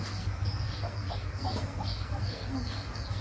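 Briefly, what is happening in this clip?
Birds calling.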